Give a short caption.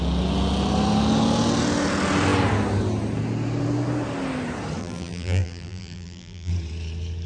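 Antique heavy trucks driving past one after another, each engine note swelling as it approaches and dropping in pitch as it goes by. There are three pass-bys.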